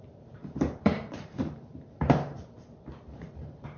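A lidded plastic food storage box being handled on a wooden table: a run of short plastic knocks and clacks, the loudest a little over two seconds in.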